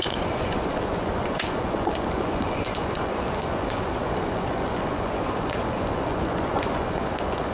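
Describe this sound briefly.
Wood campfire crackling quietly, with scattered sharp pops.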